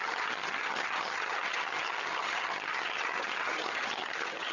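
Audience applauding, dense, steady clapping.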